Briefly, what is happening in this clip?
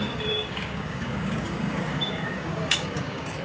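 Steady low hum of a vehicle engine running in the background.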